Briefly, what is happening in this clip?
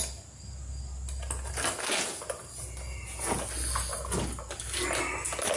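Handling of 14-gauge electrical cable with a hand stripping tool: scattered light clicks, scrapes and crinkles of plastic.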